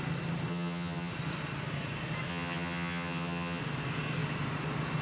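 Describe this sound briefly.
Steady low rumble of a running engine, even in level throughout, with faint steady high-pitched tones above it.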